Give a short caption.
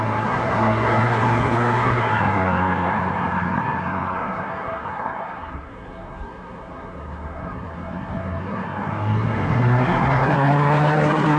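Mercedes-Benz W207 E500's V8 through an MEC Design stainless steel aftermarket exhaust (Daytona sound version) on two slow drive-bys: the exhaust note swells as the car approaches and fades as it passes.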